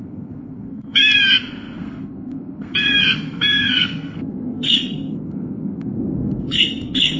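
Parakeets calling: three drawn-out squawks in the first half, then a quickening run of short, sharp calls, over a steady low background noise.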